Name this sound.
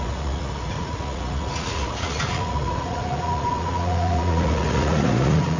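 ladle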